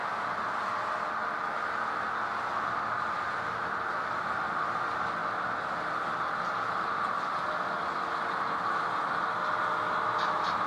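HO-scale model diesel locomotives running along the track: a steady motor and wheel hum that grows slightly louder as the train approaches, with a few faint clicks near the end.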